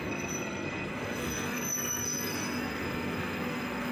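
Hong Kong double-decker electric tram running on street rails: a steady rumble with thin, high-pitched wheel squeal, loudest about two seconds in.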